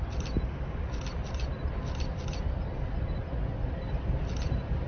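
Steady low rumble with sharp metallic clicks coming in pairs about a third of a second apart, three pairs and then one more near the end: typical of a slow-moving train's wheelsets clicking over a rail joint.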